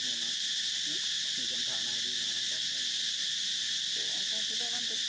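Steady, high-pitched insect chorus, holding one even level throughout.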